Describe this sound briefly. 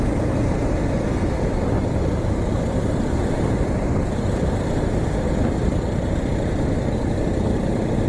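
Motorcycle engine running steadily with a dense low rushing noise throughout.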